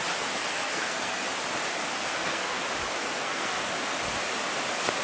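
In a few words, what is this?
creek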